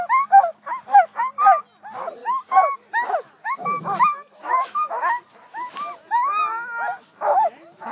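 A team of sled dogs in harness barking in rapid, overlapping calls, with some longer rising whines around the middle: the excited clamour of dogs waiting to run.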